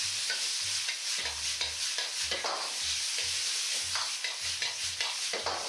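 Food sizzling in a hot wok while a ladle scrapes and knocks against the pan in quick repeated strokes, stir-frying diced chicken, nuts and vegetables in ketchup.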